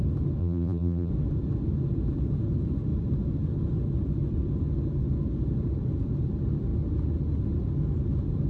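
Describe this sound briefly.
Cabin noise of a Boeing 777-300ER airliner: its GE90 engines and the airflow make a loud, steady low rumble.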